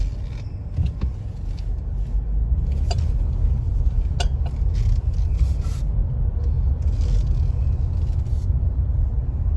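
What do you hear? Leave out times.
Low, steady rumble of a car driving slowly in traffic, heard from inside its cabin, with a few faint clicks.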